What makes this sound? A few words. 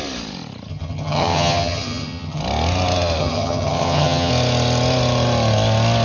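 chainsaw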